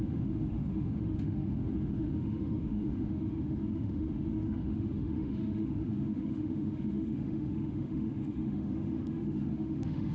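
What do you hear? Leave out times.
Steady, loud low rumble inside the cabin of a Boeing 777-300ER in flight.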